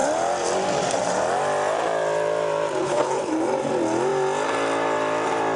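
A Formula Offroad buggy's engine is revving hard on a steep sand climb. Its pitch swings up and down again and again as the wheels spin in loose sand.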